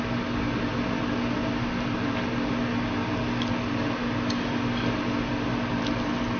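Steady low machine hum from a running appliance, with a few faint light clicks in the second half.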